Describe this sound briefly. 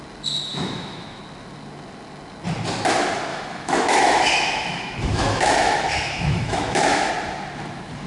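Squash rally.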